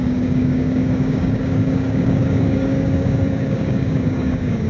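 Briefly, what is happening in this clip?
Kawasaki Ninja ZX6R inline-four engine running at a steady cruise, with wind rush over the microphone.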